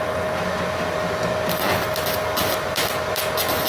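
Stick-welding arc from a small MultiPro inverter welder struck in a run of short spot welds: irregular crackling sputters starting a little under two seconds in, over a steady hum.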